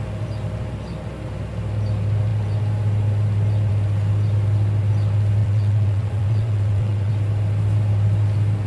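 A steady low hum that gets louder about one and a half seconds in, with faint, evenly spaced high ticks repeating about every half second.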